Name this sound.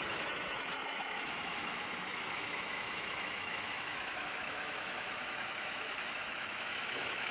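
truck brakes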